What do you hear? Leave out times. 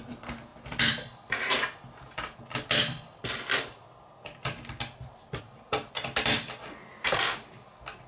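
K'nex plastic rods and connectors being snapped together and set down by hand on a wooden surface.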